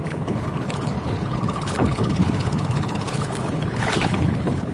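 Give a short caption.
Small outrigger fishing boat's motor running steadily, with wind buffeting the microphone and a few sharp knocks on board.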